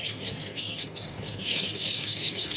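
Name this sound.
budgerigar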